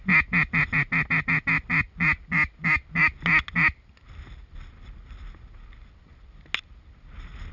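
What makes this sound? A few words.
duck call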